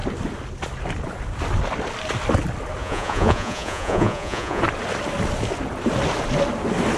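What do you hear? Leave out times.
A person wading through shallow swamp water.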